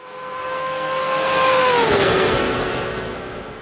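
A racing engine passing by at speed: a steady engine note grows louder, peaks about two seconds in, then drops in pitch and fades as it goes away.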